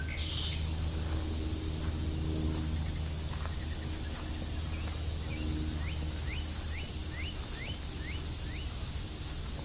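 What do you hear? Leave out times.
Outdoor lake-shore ambience.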